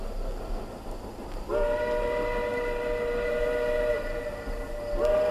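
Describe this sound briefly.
Distant steam whistle of a 2-8-0 steam locomotive, echoing from over a mile away in a deep wooded valley: a chime whistle sounding a chord of several tones.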